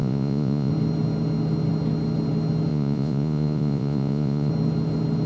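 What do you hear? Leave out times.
NefAZ-5299 city bus engine idling steadily with the bus standing still, a constant low hum heard from inside the passenger cabin.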